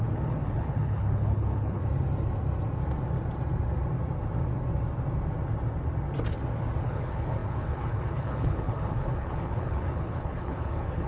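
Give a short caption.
Steady road noise heard from inside a moving vehicle: a low engine-and-tyre rumble, with a few faint clicks.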